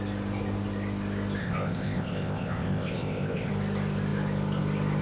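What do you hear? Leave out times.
Steady hum of an aquarium pump with a wash of water noise.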